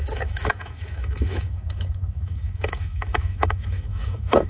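Canvas web gear with metal buckles and snaps being handled: irregular small clicks and taps over a low rumble, with one sharper click near the end as a pouch flap is reached for.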